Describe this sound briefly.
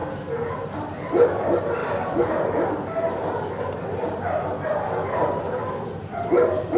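Many dogs barking and yipping together in a shelter kennel block, a continuous overlapping din with frequent sharp barks.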